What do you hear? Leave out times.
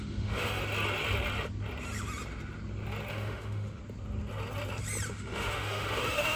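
1/6-scale RC Willys Jeep crawler driving over concrete and dry leaves: its electric motor and geared drivetrain whine in bursts of throttle, with the tyres scraping as it climbs.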